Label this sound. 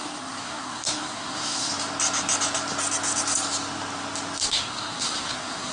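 clicking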